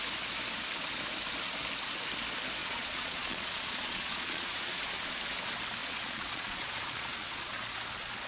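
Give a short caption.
Waterfall running.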